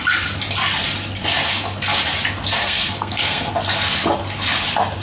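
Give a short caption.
Apple juice poured from a carton through a funnel into a demijohn, running and splashing unevenly as it fills the jar.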